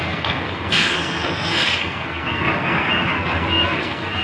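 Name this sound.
reversing beeper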